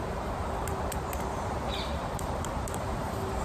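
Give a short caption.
Wooden walking stick tapping along fresh nettle stems laid on a log, flattening the stubborn nodes of the stems: runs of quick, light, sharp taps with pauses between them.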